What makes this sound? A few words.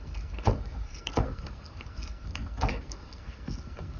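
toy string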